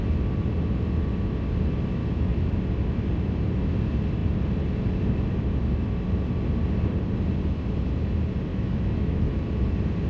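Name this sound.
car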